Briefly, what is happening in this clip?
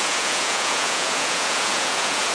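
Waterfall plunging onto rocks: a loud, steady rush of falling water with no change.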